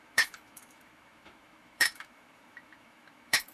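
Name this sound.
obsidian knapping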